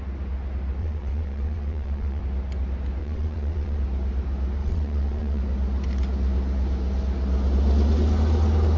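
Low, steady rumble of an approaching EMD GP38-2 diesel locomotive's 16-cylinder two-stroke engine, growing louder over the last couple of seconds as it nears.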